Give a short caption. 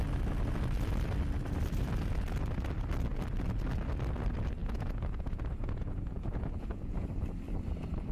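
Yamaha RD350's air-cooled two-stroke parallel twin being ridden.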